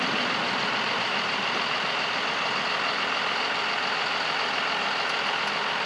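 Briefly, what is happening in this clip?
John Deere tractor engines and a Grimme potato harvester running in the field.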